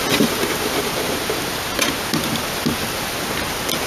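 A few light clicks and taps from handling a small wooden model, with a sharper click right at the start and three smaller ones about two to three seconds in, over quiet room tone.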